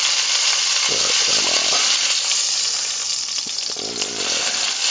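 A piece of swordfish sizzling in hot oil in a stainless steel skillet as its edge is seared, held upright with tongs. A steady frying hiss that eases slightly about three and a half seconds in.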